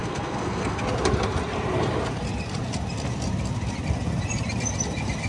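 Steady rumble and rattle of a small ride-on train moving along, with scattered clicks.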